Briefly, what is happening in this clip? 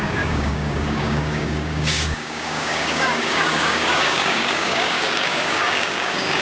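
Busy street-market ambience.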